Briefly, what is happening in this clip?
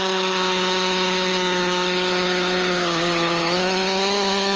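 Brand-new two-stroke chainsaw at full throttle ripping dry ash, its high steady pitch sagging and wavering under load.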